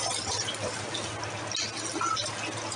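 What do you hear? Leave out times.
Wooden spatula stirring a thick masala of potatoes and peas in an aluminium pot, with short knocks and scrapes against the pot, about six scattered through the stretch, over a faint steady hum.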